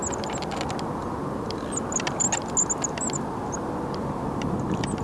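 Spinning reel being cranked to bring in a hooked fish: a steady whirr of the reel with scattered light ticks, and short high chirps over it.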